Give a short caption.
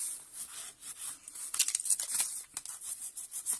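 Stiff cardstock being folded along scored lines and the creases rubbed down with a bone folder: irregular dry scraping and paper rustling.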